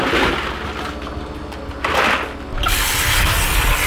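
Ice cubes clattering as they are scooped out of an ice machine's bin, in two bursts about two seconds apart. Near the end a steady rushing noise takes over.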